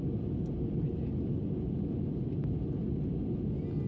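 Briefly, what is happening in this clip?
Steady cabin noise of an Airbus A320 on approach, heard inside the cabin at a window seat over the wing: an even, deep roar of jet engines and airflow.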